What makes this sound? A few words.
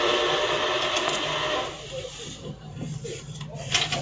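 tow truck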